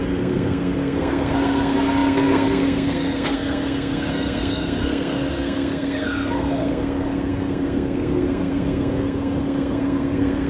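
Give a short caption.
Hand-held pad pressed against a large wooden log spinning on a wood lathe, giving a rasping rub over the lathe motor's steady hum. The rubbing swells and fades in rhythmic strokes for stretches, between steadier stretches.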